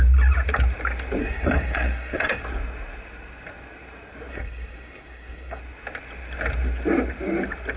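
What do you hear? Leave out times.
Wind rumbling on the microphone of a camera mounted on a kayak's deck, with scattered sharp knocks and rattles as the camera is adjusted and the paddle and gear are handled against the hull.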